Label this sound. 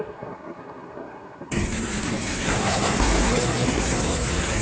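thunderstorm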